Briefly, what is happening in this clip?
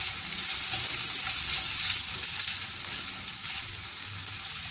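Sliced red onions sizzling in hot oil and ghee in a non-stick frying pan, stirred and scraped with a silicone spatula. The sizzle is steady.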